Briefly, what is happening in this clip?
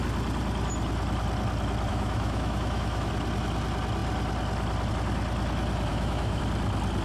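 Old six-cylinder diesel tractor engine running steadily and smoothly as the tractor is driven slowly.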